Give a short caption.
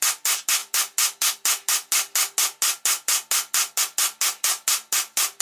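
Hammer blows on welded steel T-joint test pieces, beating them apart to test how strong the welds are. There are four heavy, ringing strikes.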